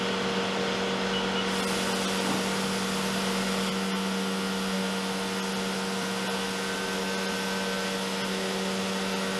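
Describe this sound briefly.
CNC vertical milling machine cutting metal knife-handle frames under flood coolant: a steady rush of coolant spray and cutting noise over a steady spindle tone.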